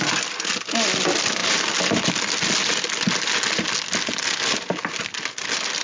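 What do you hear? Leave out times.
Broccoli florets rinsed under running tap water in a plastic colander, the water hissing and the florets rattling.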